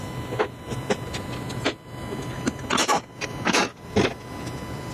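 Impact wrench firing in short bursts, three in quick succession about three to four seconds in, with lighter clicks and knocks of tool on metal before them, as it runs out the subframe bolts.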